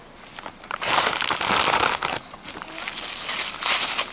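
Plastic crinkling and crackling as it is handled, loudest in a run of bursts starting about a second in, with more near the end.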